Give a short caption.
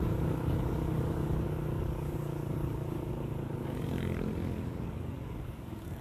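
Motorcycle engine running steadily while riding.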